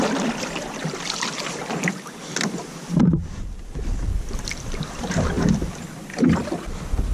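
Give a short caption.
Canoe paddle strokes in calm water: irregular splashing and dripping from the blade.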